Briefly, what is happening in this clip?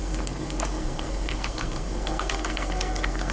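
Computer keyboard being typed on in short bursts of keystrokes with pauses between, faint, over a low steady hum.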